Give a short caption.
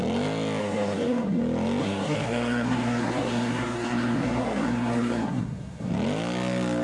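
ATV engine revving hard as its tires spin in deep mud, throwing up spray.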